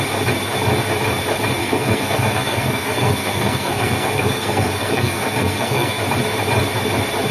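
Bosch Maxx 7 VarioPerfect front-loading washing machine running a drum-cleaning cycle: the empty drum turning with water and suds sloshing inside, over a steady low motor hum with a faint steady high whine.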